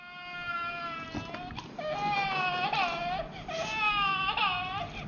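Toy crying baby doll playing a recorded infant cry: long wailing cries, about four of them, each breaking off and starting again with a wavering pitch.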